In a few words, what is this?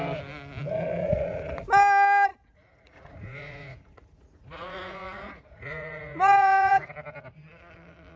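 sheep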